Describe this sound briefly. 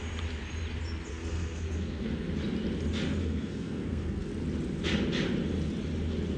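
Mercruiser 7.4 L big-block V8 inboard engine of a Sea Ray Sundancer cruiser running steadily at low canal speed, a constant low hum.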